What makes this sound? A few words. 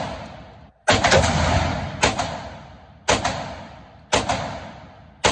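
rifle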